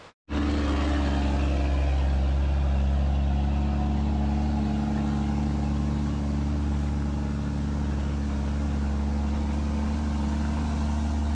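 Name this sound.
truck engine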